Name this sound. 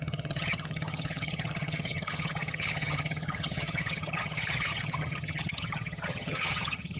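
footsteps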